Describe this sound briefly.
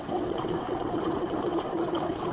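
Scuba diver breathing through a regulator, heard through the camera's underwater housing.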